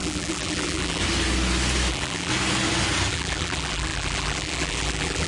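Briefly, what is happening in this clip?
N gauge model trains running on track, mainly a model freight train of a locomotive and oil tank wagons.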